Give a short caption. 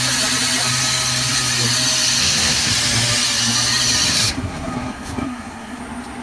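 Air-powered random-orbital sander running against a car's body panels, a steady hum with a hissy rasp.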